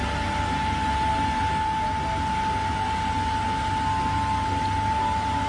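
Truck-mounted road sweeper (Roots on an Eicher chassis) working, its engine running with a steady hiss over a low hum and a steady high whine held throughout, as the rotating side broom sweeps the road.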